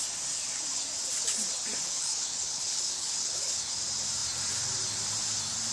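Steady high chirring of an evening insect chorus of crickets, with a low hum coming up about three and a half seconds in.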